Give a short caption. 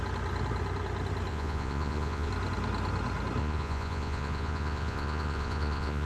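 Small Komatsu crawler bulldozer's diesel engine running steadily under load as the dozer pushes wet soil with its blade, the engine note shifting a little several times.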